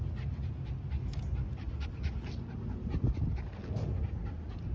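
Jack Russell terrier panting rapidly, a quick run of short breaths, about four a second.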